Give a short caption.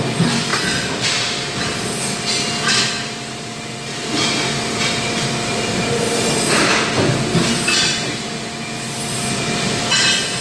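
Industrial machinery running with a steady hum and a steady whine, with irregular metallic clanks and knocks over it.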